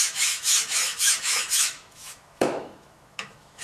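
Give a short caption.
Hand file rasping back and forth over the steel blade of a drawknife in quick, even strokes.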